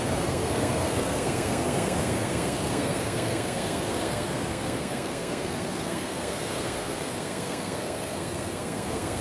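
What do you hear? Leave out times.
Ocean surf breaking and washing on the shore: a steady rush of water noise that swells and eases slowly.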